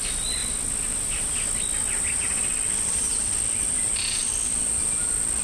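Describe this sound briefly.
Steady high-pitched drone of insects with short bird chirps scattered through it.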